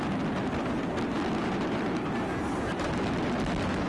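Fireworks finale barrage: aerial shells bursting in a dense, unbroken run of bangs, steady and loud.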